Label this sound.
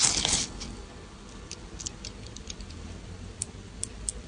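repair tools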